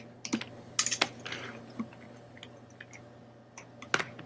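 A handful of faint, scattered sharp clicks from working a computer's keys and buttons, irregularly spaced, the loudest a little after a second in and again near the end.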